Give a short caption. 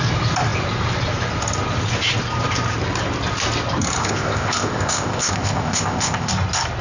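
Ratchet wrench clicking as 10 mm nuts are backed off a coolant line at the thermostat housing.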